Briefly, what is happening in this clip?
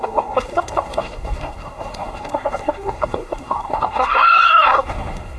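Brown laying hens clucking in a crowded barn: scattered short clucks over small knocks.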